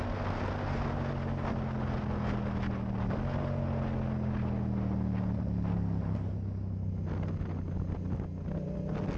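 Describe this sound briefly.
Yamaha MT-07 parallel-twin engine running through a Mivv Delta Race aftermarket exhaust while riding. The engine note rises under throttle, falls off, and changes pitch suddenly several times as gears are shifted, with wind noise on the microphone.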